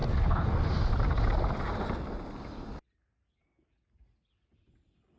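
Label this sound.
mountain bike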